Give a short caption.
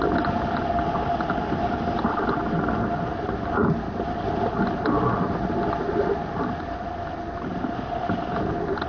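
Airflow rushing past a hang glider in flight and buffeting the microphone, unsteady in choppy air, with a steady tone held throughout. A few sharp knocks stand out.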